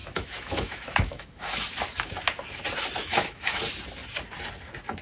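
Pages of a handmade paper journal being turned and handled: soft paper rustling with scattered light taps and crinkles.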